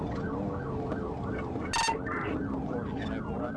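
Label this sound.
police siren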